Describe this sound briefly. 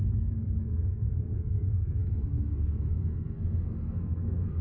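Low, steady road rumble of a car's tyres and engine, heard from inside the cabin while driving.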